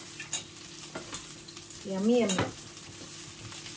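A steel spoon stirring a thick curry as it simmers in a stainless steel pan, with a low sizzle and a couple of sharp clicks of the spoon against the pan. A short voiced sound comes about two seconds in.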